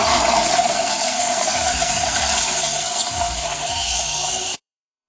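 Stock electric in-tank fuel pump module from a Dodge Ram Cummins running in a bucket, with a steady whine. Low gurgling pulses come about once a second as the emptied basket lets it suck air. It cuts off abruptly about five seconds in.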